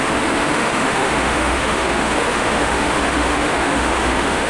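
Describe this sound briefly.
Shallow river rapids running over rocks: a steady, even rush of water.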